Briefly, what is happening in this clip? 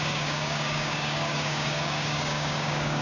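Wood chipper's engine running steadily at high speed with a deep, even hum.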